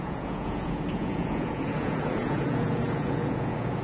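A steady motor drone with a low hum, growing a little louder in the middle and easing off again.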